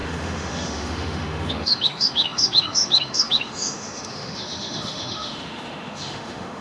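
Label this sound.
bird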